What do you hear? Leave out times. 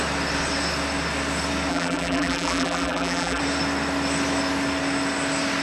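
Steady jet-aircraft noise on an airport apron: a continuous rush with high whining tones.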